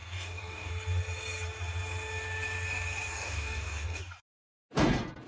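A power tool running steadily with a whine over a low hum, then winding down and stopping about four seconds in. Two short, loud bursts follow near the end.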